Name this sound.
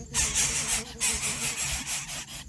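nestling bird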